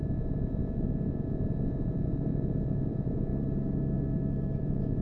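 AS350 helicopter heard from inside the cabin, running steadily at flight power: a constant low hum with a steady whine from the turbine and gearbox over rotor noise, with no change in pitch or level.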